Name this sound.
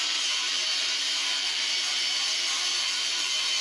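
power tool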